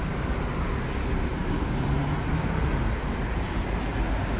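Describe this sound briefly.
Road traffic: cars and motorbikes passing on a city street, a steady rumble of engines and tyres, with engine pitch rising and falling as vehicles go by.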